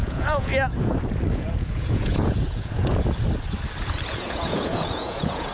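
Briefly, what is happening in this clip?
Strong wind buffeting the microphone, loud and steady, over waves washing against the jetty's rocks.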